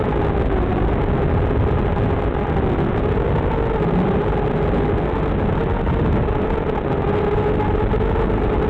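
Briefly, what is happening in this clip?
Brushless motors and propellers of a small 180-size racing quadcopter whining steadily over a rushing noise, the pitch wavering up and down as the throttle changes.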